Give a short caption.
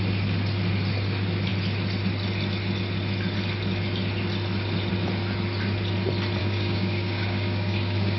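Water circulation of a 210-litre saltwater reef aquarium running: a steady rush and trickle of moving water over a constant low hum.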